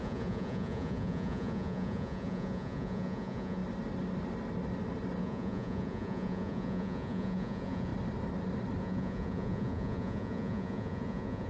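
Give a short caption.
Diesel engine and threshing machinery of a Kubota DC-105X rice combine harvester running steadily under load, with a strong steady hum.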